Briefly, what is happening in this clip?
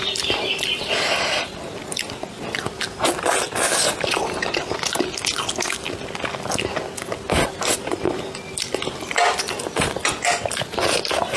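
A person eating braised crucian carp and rice: chewing, biting and mouth smacks, a string of short, sharp clicks and crunches.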